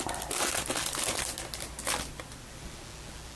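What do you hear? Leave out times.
Plastic wrapper of a 2021 Topps Series 2 baseball card pack being torn open and crinkled by hand: irregular crackles and rustles.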